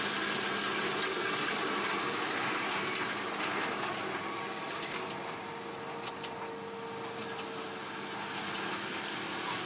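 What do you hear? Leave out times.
A Fendt tractor pulling a CLAAS large square baler through hay.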